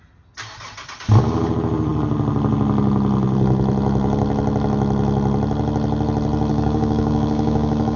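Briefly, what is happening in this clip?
Two runs of quick, evenly spaced chirps.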